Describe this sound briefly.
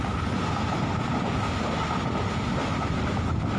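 Express passenger coaches running through a station at full line speed, heard from the coach doorway: a steady rushing rumble of wheels on the track, with a scatter of clicks and a steady hum over it.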